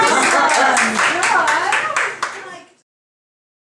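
A few listeners in a small room clapping after a piano piece, with voices talking over the applause. The sound cuts off abruptly about three seconds in.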